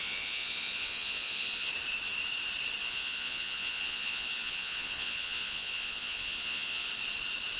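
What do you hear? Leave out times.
F-15 jet engine whine.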